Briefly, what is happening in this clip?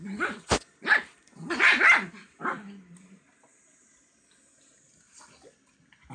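Two small dogs play-fighting.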